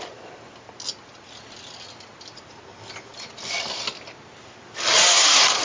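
Lace carriage of a Brother KH970 knitting machine pushed along the metal needle bed, the needles rattling under it: a few small clicks about a second in, a short fainter pass near four seconds, then a louder, longer pass about five seconds in.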